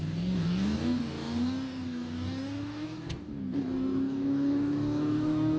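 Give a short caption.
1965 Shelby GT350's 289 V8 running and accelerating through the gears.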